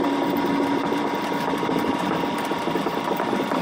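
Dry-erase marker writing on a whiteboard: faint, irregular taps and squeaks of the tip as letters are formed.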